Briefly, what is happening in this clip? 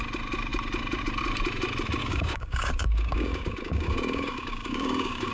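2020 KTM 300 XC-W TPI's single-cylinder two-stroke engine running at trail-riding speeds, its revs rising and falling as the throttle is worked.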